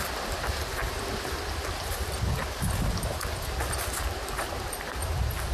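Footsteps of a person walking on a dry dirt and grass trail, a steady run of short, irregular steps, over a low rumble on the microphone.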